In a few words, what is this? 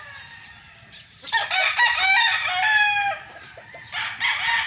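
rooster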